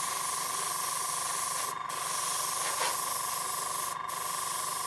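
An airbrush spraying paint with a steady hiss that cuts out briefly three times as the trigger is let off and pressed again. Under it, a cheap AS186 hobby compressor runs with a steady hum and a regular low pulsing.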